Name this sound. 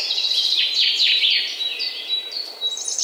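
bird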